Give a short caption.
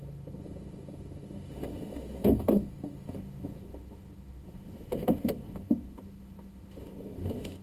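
Several sharp knocks and rattles of things being handled in a small aircraft's cockpit.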